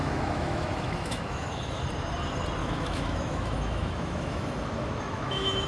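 Steady street traffic noise, a low rumble of passing vehicles. Near the end some high steady tones join in.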